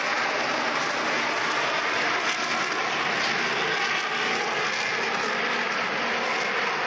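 Avro Vulcan bomber's four Olympus turbojet engines, a steady loud rushing jet roar as the aircraft banks and climbs overhead.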